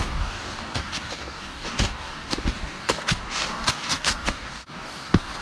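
A hiker's footsteps on a dirt trail strewn with dry fallen leaves: a series of short footfalls, about two to three a second, with a brief lull about four and a half seconds in.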